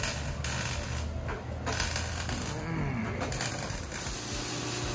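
Metal clinking and clattering with a few short noisy bursts, from work under a car on a shop lift during an exhaust install, over a steady low hum.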